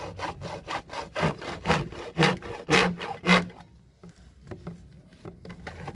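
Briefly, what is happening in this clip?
Hacksaw cutting through a 4-inch PVC pipe with back-and-forth strokes. Quick, lighter strokes come first.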